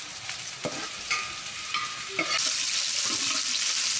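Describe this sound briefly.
Food frying in hot oil in a large aluminium pot, stirred with a metal spatula that scrapes and knocks against the pot.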